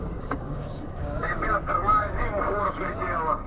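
Steady low rumble of a vehicle driving, heard from inside the cab, with a person's voice talking over it from about one and a half seconds in.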